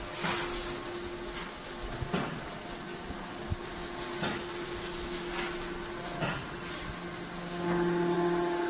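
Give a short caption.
Hydraulic scrap-metal briquetting press running, its hydraulic unit giving a steady hum with loud hissing bursts and scattered metallic knocks.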